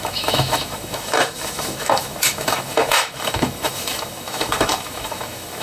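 Rear cover of an all-in-one PC being pressed down so its snap-in clips click into place: an irregular run of sharp clicks and taps, the loudest about one and a half and three seconds in.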